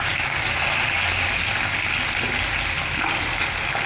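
Green chillies and garlic cloves sizzling steadily in hot oil in a nonstick pan, with a few light clicks.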